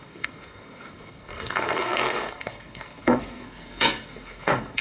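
Close-up eating sounds of fufu and pepper soup eaten by hand: a wet slurping sound lasting about a second near the middle, then four sharp wet smacks in the last two seconds.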